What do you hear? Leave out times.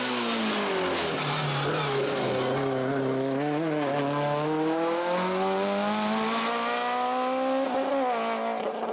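Race car engine driven hard up a hill-climb course, revving high and climbing through the gears: the pitch rises and drops back again and again with each shift.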